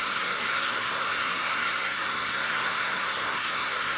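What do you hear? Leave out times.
P-51D Mustang's Packard Merlin V-12 engine running steadily in flight, heard from inside the cockpit. A strong, even hiss of rushing air lies over the engine's drone.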